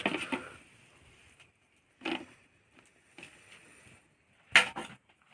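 Cooked bamboo tubes and a large knife being handled over a plastic plate: a rustling scrape at the start, then a short knock and, near the end, two sharp clicks.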